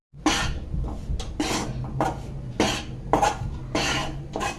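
Spatula scraping and stirring wheat flour around a metal kadhai, in quick repeated strokes about three a second. The flour is being dry-roasted in ghee on low heat and kept moving so it does not stick to the bottom and burn.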